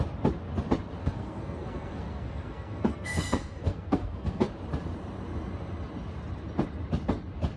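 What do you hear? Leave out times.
Southern Class 377 Electrostar electric multiple unit pulling into the platform, its wheels clicking over the rail joints in an uneven run of clicks over a steady rumble.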